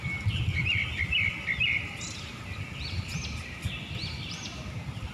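Small birds calling: a twittering run of chirps between about half a second and two seconds in, then short arched chirps repeating several times, over a low rumble.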